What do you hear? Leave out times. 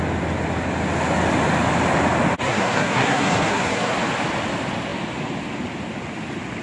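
Ocean surf breaking and washing up the beach, a continuous rushing wash that swells and ebbs, with some wind rumbling on the microphone.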